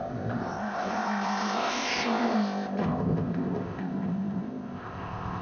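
Drag-race launch of a Chevrolet Camaro SS V8 and a modified Fiat 126: the engines climb in pitch under full throttle and hold high, with a loud rush of noise peaking about two seconds in. Near four seconds the pitch changes again as the cars run down the strip.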